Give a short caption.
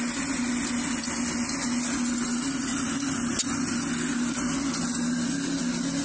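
Small electric blower running steadily, forcing air into a charcoal melting furnace: a constant hum over a rushing of air. A few sharp clicks sound over it.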